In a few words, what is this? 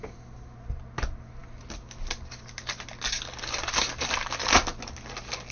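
card pack wrapper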